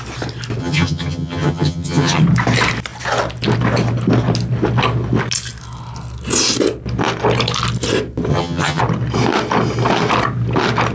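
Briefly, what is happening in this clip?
Close-miked chewing of braised kimchi and pork belly: wet crunching and smacking mouth sounds, a quick run of small crackles with short pauses between bites. A low steady hum runs underneath.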